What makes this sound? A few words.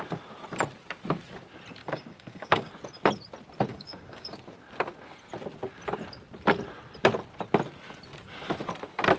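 footsteps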